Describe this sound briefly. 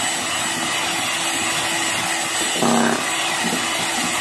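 Electric hand mixer running steadily at speed, its beaters whipping a thick cream-cheese filling in a stainless steel bowl.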